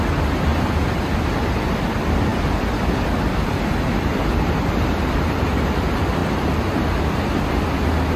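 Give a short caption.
Floodwater rushing through an urban stream channel swollen by heavy rain, a steady loud rush of churning water.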